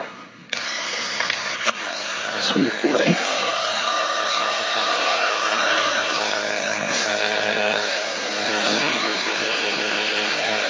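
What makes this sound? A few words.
hair clipper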